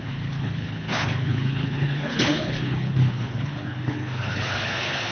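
Low steady hum with two short swishes, then a hair dryer switches on about four seconds in and runs with an even hiss.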